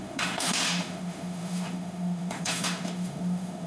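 Drawing tools clattering on a desk as they are handled and set down: a loud rattle of clicks about half a second in, and a lighter clatter near three seconds as a plastic ruler is brought onto the paper.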